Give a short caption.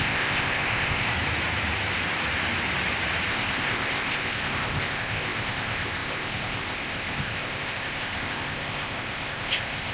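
Steady rain falling on banana plants: an even hiss of rain with scattered sharper drop hits on the leaves.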